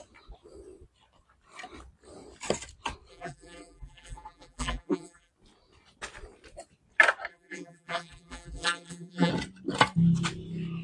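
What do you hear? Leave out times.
Irregular clicks, knocks and rustling as a carpet-lined wooden speaker cabinet is pulled apart by hand, its felt lining and parts being handled.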